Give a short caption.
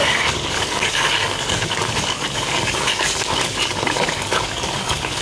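Red onions in red wine gravy sizzling and bubbling in a small saucepan as they are stirred with a wooden spoon, with small scrapes of the spoon against the pan.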